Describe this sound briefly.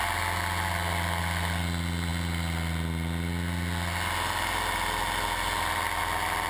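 Paramotor engine and propeller running loudly and steadily through a take-off and climb.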